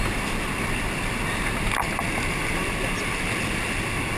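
Steady rush of the Colorado River's fast water around a rowing raft, with a sharp knock about two seconds in and a lighter one just after.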